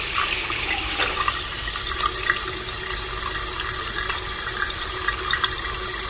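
Water running from a tap into a bathroom sink and splashing over hands being washed: a steady hiss with small scattered splashes.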